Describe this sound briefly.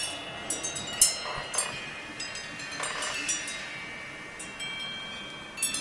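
Wind chimes ringing irregularly as the wind moves them: clusters of high, clear notes struck several at a time and dying away, with a faint rush of wind now and then.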